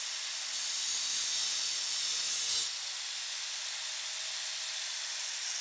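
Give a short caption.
Angle grinder working on the motorcycle's metal frame, throwing sparks. A few faint clicks come first.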